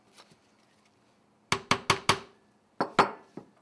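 Sharp hard knocks and clacks of dissecting tools handled against a wooden board: four in quick succession a little under two seconds in, then two more about a second later and a fainter one after.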